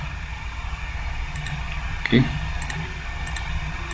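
A few computer mouse clicks, each a quick pair of sharp ticks, over a steady low hum.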